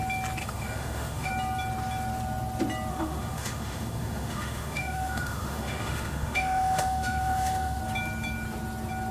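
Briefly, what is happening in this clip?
Metal tube wind chimes ringing, several long tones of different pitch overlapping as the tubes are struck again and again.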